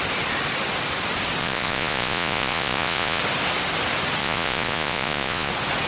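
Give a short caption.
Steady hiss of wind outdoors.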